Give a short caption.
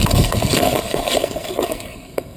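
Dog running with a GoPro strapped to its back: a quick run of thumping footfalls and jolts of the body-mounted camera, with many sharp clicks over a low rumble.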